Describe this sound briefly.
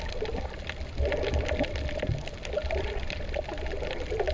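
Seawater sloshing and gurgling against a snorkeler's camera at the surface.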